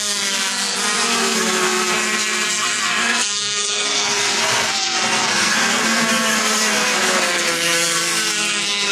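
Several two-stroke snowmobile engines racing past at high revs, their pitches rising and falling as they come and go and overlapping one another. There is a brief dip in the sound about three seconds in.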